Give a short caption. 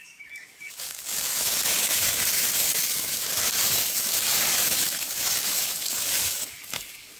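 Forest soil and dry leaf litter being dug and scraped by hand with a small digging tool.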